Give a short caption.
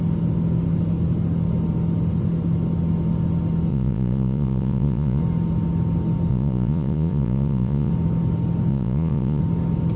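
Boeing 777-200ER jet engines heard inside the cabin during the climb after takeoff: a loud, unchanging roar with a steady low hum and a faint steady higher whine over it.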